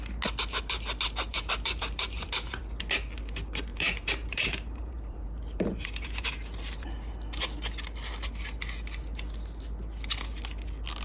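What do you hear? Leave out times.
Hand tools working hard styrene plastic: a fine scriber or blade scraping the edge of a model car floor pan in short strokes.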